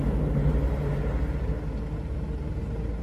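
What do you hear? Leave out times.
Diesel engine of a loaded Isuzu light truck running steadily, its sound swelling and easing.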